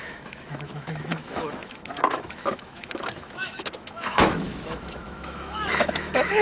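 A car engine is started about halfway through, with a sharp loud onset, and then idles with a low steady hum. Faint voices and laughter run underneath.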